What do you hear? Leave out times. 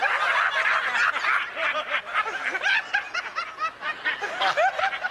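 A congregation laughing, many voices at once, overlapping chuckles and peals of laughter that rise and fall.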